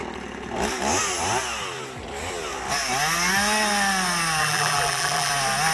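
Gas chainsaw revved up and down several times, then held at high speed as it cuts into a dead orange-tree limb. The engine note sags a little under load and then holds steady.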